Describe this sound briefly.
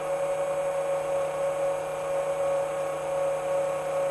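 Motors and propellers of a Chimera 7 LR long-range FPV quadcopter holding a steady cruising throttle: an even, high-pitched whine with many overtones.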